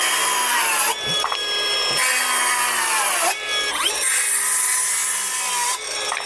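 Milwaukee M12 FUEL Gen 2 5-3/8" cordless circular saw cutting through 2x4 lumber several times in quick succession. The motor's whine drops in pitch as the blade loads up in each cut, and there are abrupt breaks between cuts.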